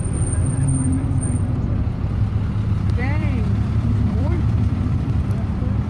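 Steady low rumble of a car's engine and road noise, heard from inside the cabin.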